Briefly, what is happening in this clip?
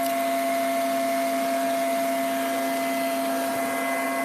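Makita 18V brushless 2-gallon wet/dry vac with dust extractor running on its speed setting 2.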